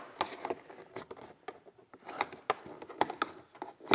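Plastic body panel on a Honda Gold Wing being pulled off by hand: an irregular run of sharp clicks and snaps as its retaining clips pop loose, with a louder snap near the end.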